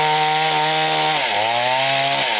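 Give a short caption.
Farmmac F380 chainsaw running at full throttle while cutting through logs. Its engine note sags several times as the chain loads up in the wood and climbs back as it frees up.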